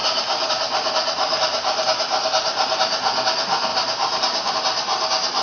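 HO-scale model tank wagons rolling steadily along the track, their small metal wheels rattling and clicking on the rails in a continuous, fast flutter.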